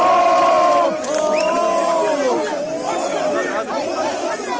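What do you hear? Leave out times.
A large crowd of football supporters chanting loudly in unison, the same sung phrases repeated over and over in a steady rhythm.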